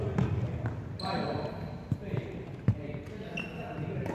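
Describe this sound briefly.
Sneakers on a wooden court floor during a badminton footwork drill: scattered sharp footfalls and knocks.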